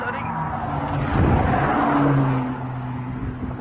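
Pontiac G8's engine and exhaust, heard from behind the car: it idles, then is revved once about a second in, held briefly, and drops back to a steady idle near three seconds.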